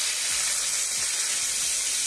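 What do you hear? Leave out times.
Corn and its canning liquid hitting a hot, oiled frying pan.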